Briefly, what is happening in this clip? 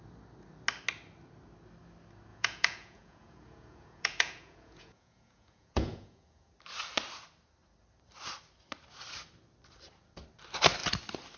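Packaging being unwrapped: a cardboard box opened, paper crinkling and plastic film rustling and tearing, with irregular thunks as the box and speaker are handled.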